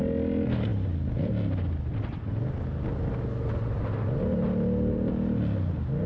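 Yamaha MT-series motorcycle engine pulling in third gear as the rider rolls off and on the throttle: the revs fall about half a second in, climb back up, dip and climb again, and fall once more near the end.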